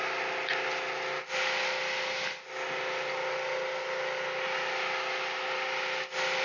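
Steady mechanical hum with a constant tone, dropping out briefly a few times.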